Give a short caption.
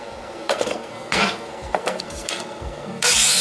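Electric miter saw crosscutting thick red oak spoke blanks.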